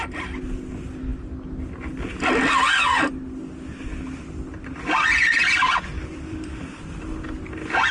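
Fishing reel winding in line in three short bursts about three seconds apart, each a zipper-like whirr lasting under a second, as a hooked fish is pumped and wound in on a slow jig rod.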